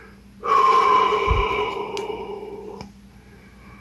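A man's long breathy sigh, starting about half a second in and fading away over about two seconds.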